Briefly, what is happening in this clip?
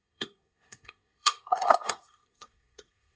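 A metal teaspoon clinking against a glass jam jar and a ceramic bowl as jam is spooned out: scattered sharp clinks.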